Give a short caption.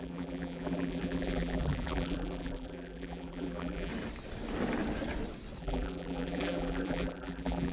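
Mountain bike ridden on a dirt singletrack trail: tyres rolling over packed dirt, with rattles and knocks from the bike over bumps.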